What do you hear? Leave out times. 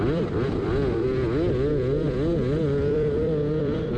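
Racing ride-on lawnmower's engine running hard under the driver, its pitch wavering up and down with the throttle.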